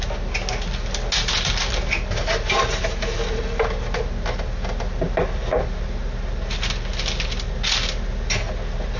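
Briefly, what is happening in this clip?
Scattered clicks and light knocks of a plastic boilie rolling table being handled, its top section lifted and set down over the dough sausages on the ridged base.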